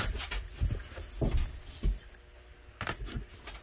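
Small hard holster parts being handled and set down on a workbench mat: a few light clicks and knocks, with a cluster near the start, two more around one and a half seconds in, and a last group about three seconds in.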